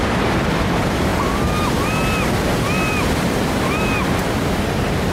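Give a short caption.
Sea surf washing steadily against rocks.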